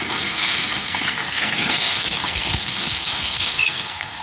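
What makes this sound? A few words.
outdoor ambience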